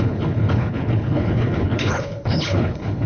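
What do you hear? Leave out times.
Handling noise from a new utility knife being worked in the hands: rustling and several sharp clicks.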